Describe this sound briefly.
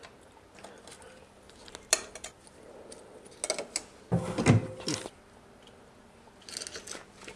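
Small metal clicks and clinks of a bicycle front derailleur and hex key being handled and fitted to the seat tube, with short scraping and rattling handling noises in between.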